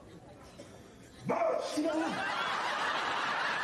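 Studio audience laughter, breaking out suddenly about one and a half seconds in and carrying on.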